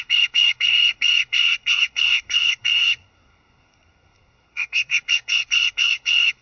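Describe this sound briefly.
Osprey calling close to the microphone.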